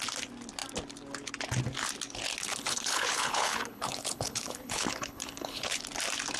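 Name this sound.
plastic wrapper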